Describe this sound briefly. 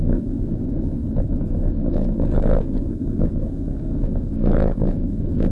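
Steady low wind and road rumble on the microphone of a camera riding on a moving bicycle.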